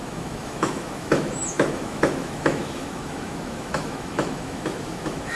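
A female purple-rumped sunbird bathing in shallow water, splashing with its wings in a run of small, sharp splashes, five in quick succession and then two more, over a steady hiss. A single brief high chirp sounds among the splashes.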